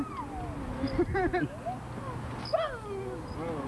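People's voices making high, wordless sounds that slide up and down in pitch, in several short bursts.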